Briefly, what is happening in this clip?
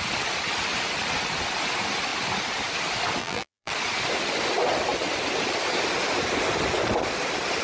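Cyclone storm noise: a steady rush of wind, rain and rough sea.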